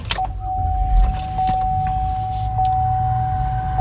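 Buick Enclave's 3.6-litre V6 being started: a few clicks, then a brief low crank that catches about a second in and settles into a quiet idle. A steady high tone starts just before the crank and holds throughout.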